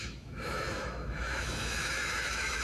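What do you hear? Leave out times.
A man breathing out slowly and audibly through the mouth during a cool-down stretch.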